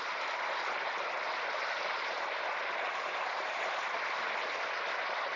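The steady, even rush of water pouring over Gurara Falls, a waterfall about 30 metres high, heard close to its plunge pool.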